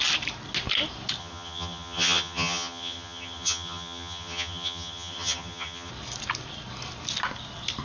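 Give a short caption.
Close-up eating sounds of boiled shrimp and crawfish: chewing and wet mouth sounds, with sharp clicks and crackles of shells being pulled apart and peeled.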